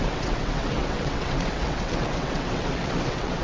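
Steady rain falling on trees and balcony plants, an even hiss of rain, with a brief low rumble right at the start.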